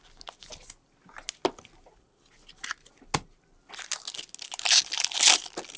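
Trading card pack wrapper being crinkled and torn open by hand, dense and loudest over the last few seconds, after a few scattered light clicks and taps as cards and packaging are handled.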